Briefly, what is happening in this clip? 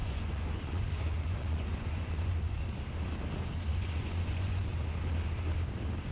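Steady low rumble of wind buffeting the microphone, mixed with the road and engine noise of a car driving along a paved road.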